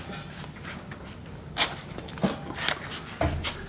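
Clatter and knocks of a heavy wheeled welding cart being pushed through a tight doorway, with several sharper knocks and a deeper thump near the end.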